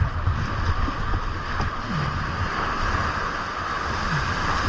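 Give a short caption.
Whitewater rapids of a creek in high spring flow (about 1,600 cfs) rushing steadily around a kayak running through them, with irregular louder splashes as waves break over the bow and a low buffeting on the microphone.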